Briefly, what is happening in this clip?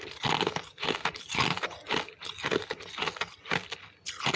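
Refrozen freezer frost being bitten and chewed.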